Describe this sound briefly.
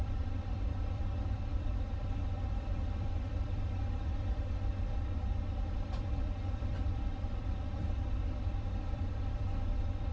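Steady flight-deck ambience of a parked Airbus A350: a constant low rumble with an even ventilation hum, and a few faint clicks.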